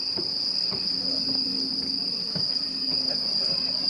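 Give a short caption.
Crickets calling in a loud, continuous high-pitched trill.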